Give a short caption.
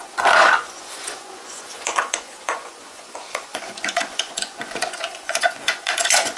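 Plastic building-block toy pieces clicking and knocking against each other and on a tabletop as a toy truck and minifigure are handled.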